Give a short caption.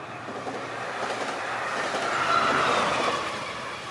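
Metrolink commuter train's locomotive horn sounding a chord that drops in pitch as the train passes.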